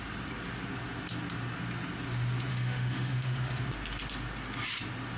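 Hands handling a Sony DCR-PC100E camcorder's plastic body: a few light clicks and a short scraping rustle near the end, over a low steady hum.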